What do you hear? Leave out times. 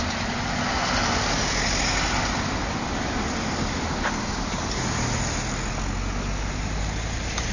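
Road traffic: cars and a van driving past close by, the engine and tyre noise swelling and fading as each one passes.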